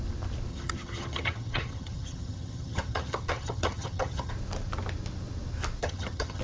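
A deck of tarot cards shuffled by hand, the cards clicking and snapping against each other in three runs of quick clicks with short pauses between.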